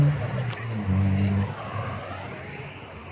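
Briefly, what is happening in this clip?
An old BMW coupe's engine revving hard as the car accelerates away.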